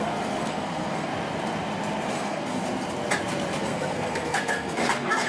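Inside a Volvo B10M single-deck bus on the move: steady engine and road noise, with a faint whine that slowly falls in pitch. Near the end, a quick cluster of sharp rattles and clicks from the bus body.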